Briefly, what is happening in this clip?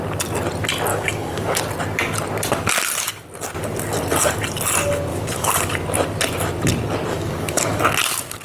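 A person eating close to the microphone: crisp bites and crunchy chewing of fried food, irregular sharp crunches all the way through.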